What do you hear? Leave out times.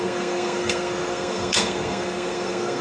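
JET drum sander running with its dust collection, a steady machine hum.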